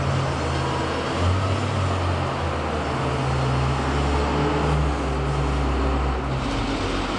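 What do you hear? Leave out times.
Hyundai wheel loader's diesel engine running and revving up and down as the machine drives and lifts cotton bales with a clamp attachment.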